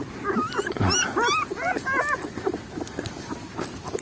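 Newborn puppies whimpering in a run of short, high squeaks in the first half, then falling quiet.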